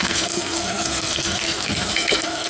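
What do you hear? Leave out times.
Tap water running into a ceramic washbasin and splashing over a small plastic shower-door part held in the stream, with a toothbrush scrubbing the part.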